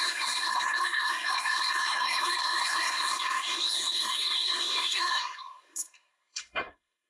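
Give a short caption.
Craft heat gun drying wet paint on fabric.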